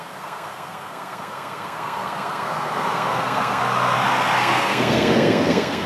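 A road vehicle passing close by: engine and tyre noise grows louder over a few seconds, is loudest about five and a half seconds in, then falls away quickly.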